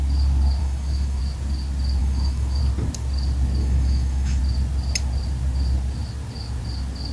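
Spring peepers calling at night: short, high peeps repeated about three times a second, with a low steady hum underneath.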